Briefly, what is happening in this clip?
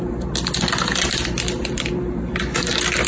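Paper pages of a spiral-bound notebook being turned by hand.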